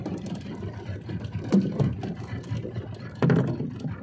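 Small fishing boat's engine running steadily at trolling speed, with a few sharp knocks on the boat: two close together about one and a half seconds in and a louder one near three and a half seconds.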